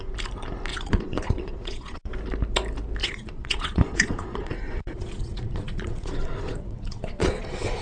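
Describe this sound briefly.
Close-miked chewing and biting of oily mutton leg-piece curry and rice eaten by hand, a steady run of small wet mouth clicks and smacks.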